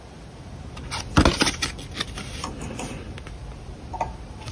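Small paper cards and memo sheets being handled by hand: a sharp tap about a second in, then faint scattered clicks and light rustling.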